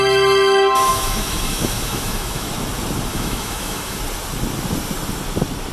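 Geyser erupting: a steady rushing of steam and water jetting from the vent, with a deep rumble underneath, likened to an airplane.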